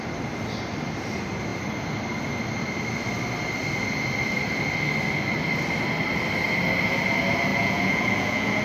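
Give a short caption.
JR East E261-series Saphir Odoriko electric train pulling out and accelerating past, its motor whine rising in pitch with the speed, over wheel and running noise and a steady high tone.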